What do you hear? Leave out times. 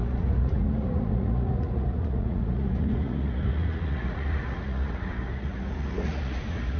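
Mitsubishi Fuso Aerostar city bus's diesel engine heard from inside the bus. It runs with a steady low hum.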